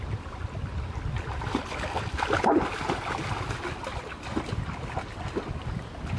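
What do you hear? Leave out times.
A dog splashing through a shallow stream, with water churning around it, and barking in short calls.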